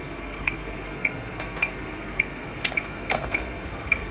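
Soft, short ticks in a steady rhythm, a little under two a second, over a low background hiss, with a few sharper clicks about three seconds in.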